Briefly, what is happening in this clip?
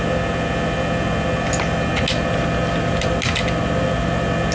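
A handful of sharp, scattered clicks of computer keys and mouse buttons.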